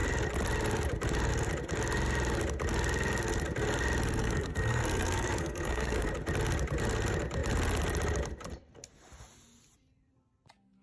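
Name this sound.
sewing machine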